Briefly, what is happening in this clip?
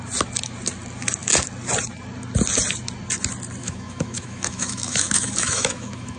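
A knife blade scraping and slicing along the packing tape of a cardboard box, with scattered small clicks.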